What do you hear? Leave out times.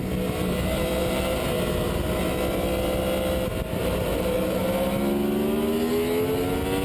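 2009 Yamaha YZF-R1's crossplane inline-four engine heard from on board at track speed.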